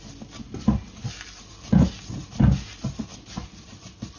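Hands kneading and squeezing a thick oatmeal cookie dough in a bowl, making soft, irregular squishes and thumps, the strongest a couple of seconds in.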